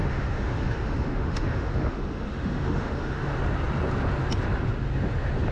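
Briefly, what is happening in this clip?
Steady wind noise buffeting the microphone of a body-worn camera on a rider moving at cruising speed on an electric moped, heavy in the low end.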